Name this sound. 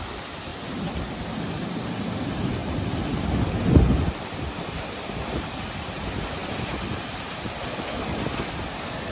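wind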